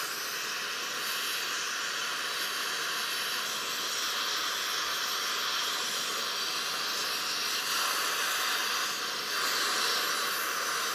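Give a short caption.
Steady hiss of a gas welding torch's flame playing on a cast iron casting being heated and brazed, swelling slightly now and then.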